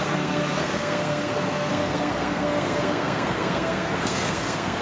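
Steady roadside traffic noise: an even rumble and hiss of passing vehicles, with a brief high hiss about four seconds in.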